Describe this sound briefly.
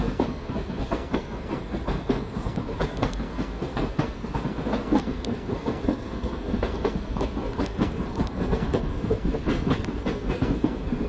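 Passenger train coaches running along the track, wheels clattering over rail joints above a steady rumble, heard from aboard the train.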